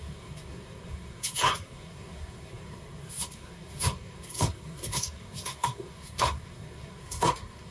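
Chef's knife chopping a yellow bell pepper on a cutting board: about nine sharp knocks of the blade striking the board at an uneven pace, the loudest about one and a half seconds in, over a faint low hum.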